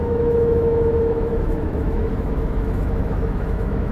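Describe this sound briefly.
Volvo B7R coach's rear-mounted Volvo D7C 7-litre six-cylinder turbo diesel running under way, heard from inside the passenger cabin with road and tyre rumble.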